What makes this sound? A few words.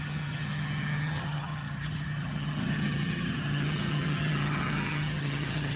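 dirt bike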